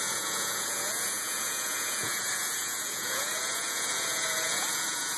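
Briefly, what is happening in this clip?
Cordless drill running steadily as it bores a hole through a thin plastic sensor case, its motor pitch rising and dipping a few times with the trigger and load.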